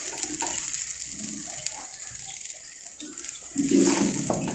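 A faint sizzle from the hot kadai dying away after the flame is turned off, with a spoon scraping and pushing fried minced chicken across the pan. The scraping grows a little louder near the end.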